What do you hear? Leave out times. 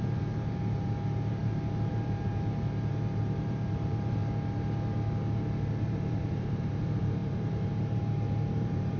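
A Boeing 777-300ER's GE90-115B turbofan at climb thrust, heard inside the cabin: a loud, steady drone with a constant whine and rushing air, no change in power.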